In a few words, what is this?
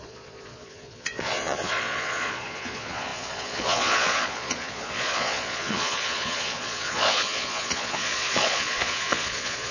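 frying pan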